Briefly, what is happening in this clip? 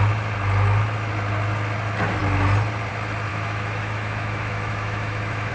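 JCB 3DX backhoe loader's diesel engine running steadily under digging work, with scattered knocks and clunks as the backhoe bucket digs into stony soil.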